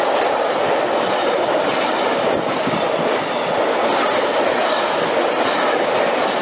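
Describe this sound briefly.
A train passing close by: steady running noise with wheels clattering over the rail joints.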